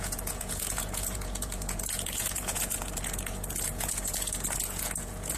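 Foil trading-card packet crinkling as it is torn open by hand, a run of irregular crackles and clicks.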